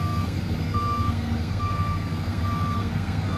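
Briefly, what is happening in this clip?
CAT 320C excavator's diesel engine running steadily under working load while it digs and loads, with a warning alarm beeping at an even pace throughout.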